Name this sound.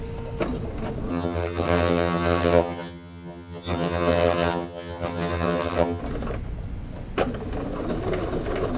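sewing machine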